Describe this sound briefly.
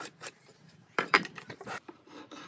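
Pine boards knocking and sliding against each other on a wooden workbench, with pencil and marking-gauge scratching on the wood. The knocks are scattered.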